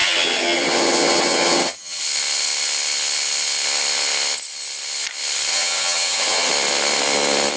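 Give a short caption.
Woodland Mills HM122 portable bandsaw mill running, its gas engine working steadily as the band blade cuts through a pine log. The engine's pitch drops and comes back up several times.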